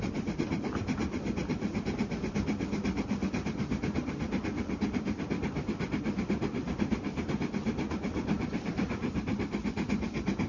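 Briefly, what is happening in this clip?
LMS Stanier Black 5 two-cylinder 4-6-0 steam locomotive working a heavy passenger train up a gradient, its rapid exhaust beats merged with the steady running noise of the train on the rails. The sound is loud and even throughout, with no break or change.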